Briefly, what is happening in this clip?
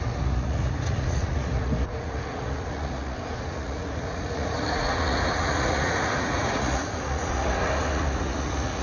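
Road traffic passing close by: tractors towing trailers, a bus, cars and an articulated lorry, a continuous rumble of engines and tyre noise.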